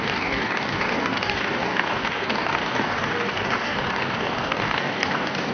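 Audience applauding: many hands clapping at once, at a steady level.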